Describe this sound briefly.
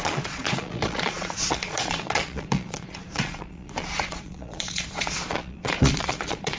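A mini powdered donuts bag being handled and torn open by hand: many short crinkling crackles and tearing, with a few louder knocks, over a low steady hum.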